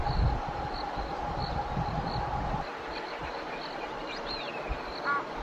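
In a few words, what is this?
insect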